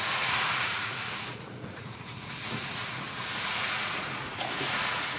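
Soft rustling hiss of a brown paper bag of seeds being handled, in two swells of a couple of seconds each.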